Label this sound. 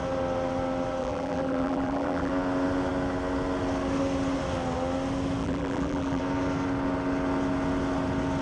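boat motor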